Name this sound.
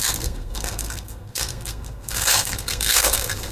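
card pack wrapper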